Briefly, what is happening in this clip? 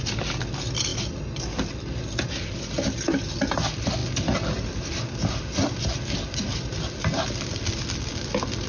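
A wooden spoon stirs and knocks against a nonstick wok while rice and chopped vegetables fry in oil.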